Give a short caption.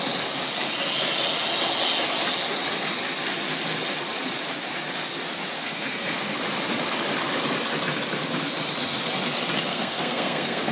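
Several battery-powered Plarail toy trains running at once, their small motors and gearboxes whirring and their wheels rattling on plastic track as one steady, even hiss.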